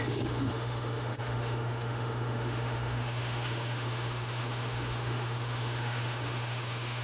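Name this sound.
frying bacon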